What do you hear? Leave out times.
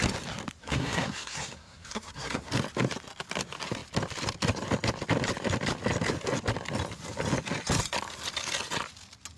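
Skim ice in a frozen-over ice-fishing hole being broken up and scraped out: a steady run of crunching, crackling and scraping, with a couple of short pauses.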